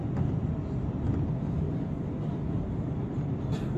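Inside an R142 subway car running at speed on an elevated line: a steady rumble of wheels on rail, with light clicks over rail joints and one sharper click near the end.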